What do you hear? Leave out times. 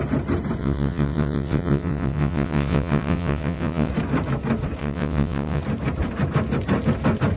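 Xcentric XC8 jaw crusher bucket on a Mecalac 8MCR excavator crushing demolition concrete: a dense, continuous clatter and crunch of concrete being broken, over the steady hum of the excavator's engine.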